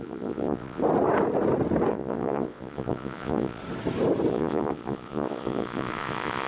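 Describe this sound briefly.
Wind buffeting the microphone in irregular gusts, rising and falling throughout.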